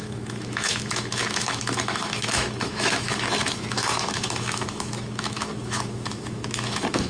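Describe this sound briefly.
Foil wrapper of a basketball trading-card pack crinkling and tearing as it is opened by hand, in irregular crackles.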